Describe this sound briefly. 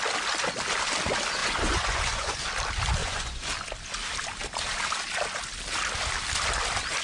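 Shallow muddy water splashing and sloshing as a person wades through it and rummages by hand among water hyacinth.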